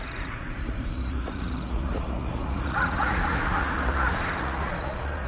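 Dark ambient film soundscape: a deep steady rumble with a thin high steady tone over it, and a few faint short chirps about halfway through.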